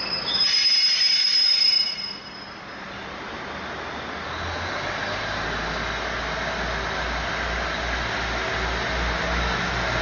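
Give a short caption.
DD16 diesel locomotive, with its V12 diesel engine, idling under a steady low hum.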